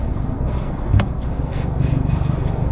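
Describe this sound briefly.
An engine running steadily with a low rumble.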